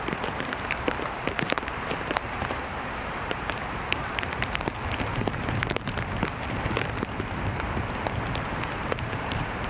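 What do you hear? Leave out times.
Steady rain falling on wet pavement.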